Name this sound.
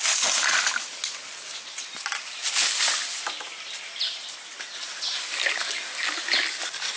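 pouring soil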